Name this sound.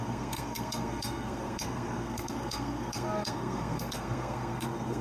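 spinning top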